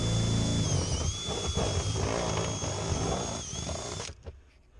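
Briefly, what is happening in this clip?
Power drill boring starter holes through a steel sheet-metal roof panel: a few short trigger pulls.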